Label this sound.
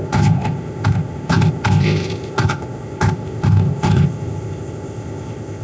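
microwave oven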